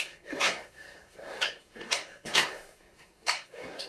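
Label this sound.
breathing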